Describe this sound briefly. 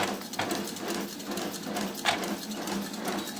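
Automatic agarbatti (incense stick) making machine running, its mechanism clattering in a fast, even rhythm as it feeds bamboo sticks through and coats them with incense paste.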